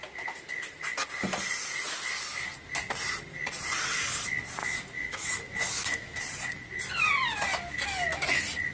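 A hand rubbing oil over an end-grain Oregon wood cutting board: faint rubbing with a few light clicks. A faint, steady, pulsing high tone runs underneath, and a few high falling whines come in near the end.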